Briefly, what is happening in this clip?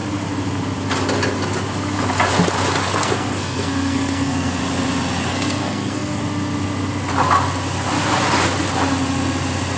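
Caterpillar high-reach demolition excavator's diesel engine running steadily, its pitch shifting as the arm works.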